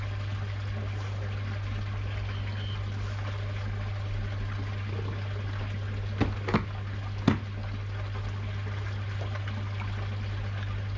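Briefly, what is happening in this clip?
Steady trickle of running water in a garden koi pond over a constant low hum.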